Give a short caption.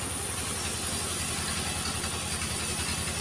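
Engine of a small portable sawmill running steadily, with a regular low pulsing beat.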